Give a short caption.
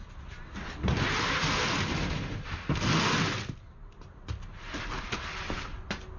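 Plastic tote bins and cardboard boxes being slid across and set down on the floor of a cargo van.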